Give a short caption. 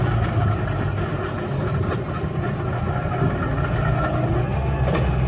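Small Komatsu crawler bulldozer's diesel engine running steadily under load as it pushes soil.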